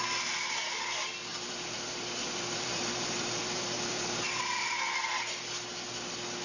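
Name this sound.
bandsaw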